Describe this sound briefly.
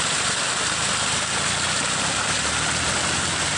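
Small waterfall, thin streams of water splashing steadily down a rock face, a constant hiss of falling water.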